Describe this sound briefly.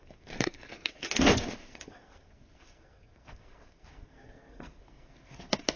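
Plastic packaging and a cardboard box rustling and crinkling as packs of cat food are handled and unpacked.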